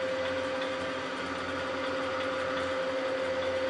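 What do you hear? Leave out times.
Bridgeport milling machine running, its spindle motor and belt head giving a steady whine with a low hum beneath.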